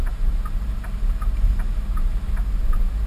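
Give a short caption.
Steady low rumble of a vehicle driving on a highway, heard from inside the cab.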